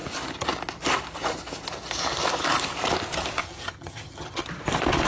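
Cardboard food carton being handled and opened by hand: irregular scraping, rustling and crinkling of paperboard, with a louder stretch of handling noise near the end.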